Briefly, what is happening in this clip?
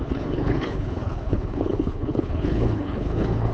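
Yamaha Fascino scooter's single-cylinder engine running steadily while riding, a continuous drone with rough road noise over it.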